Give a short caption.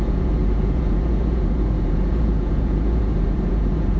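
Fire engine's motor running steadily while parked, heard from its dash camera as a constant low rumble.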